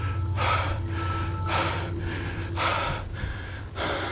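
A mountain biker's heavy, laboured breathing from hard exertion: deep gasping breaths about once a second, over a steady low rumble.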